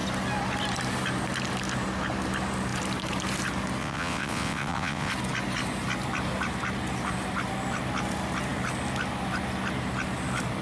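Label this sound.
duck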